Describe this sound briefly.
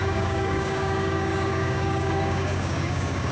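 Caltrain passenger train passing close by: the steady rumble of the bilevel cars rolling over the rails, under a low, steady diesel locomotive hum.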